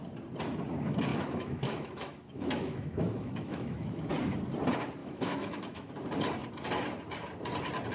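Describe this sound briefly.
Mine train cars rumbling and rattling over the rails in a tunnel, with a rapid run of clacks and knocks from the wheels and couplings on a bumpy track. The clacking is densest through the first part and settles into a steadier rumble later on.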